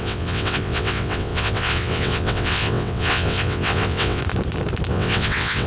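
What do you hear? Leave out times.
Wood campfire crackling.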